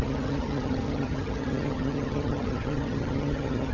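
Steady room hum with a constant low tone underneath, even throughout, with no sudden sounds.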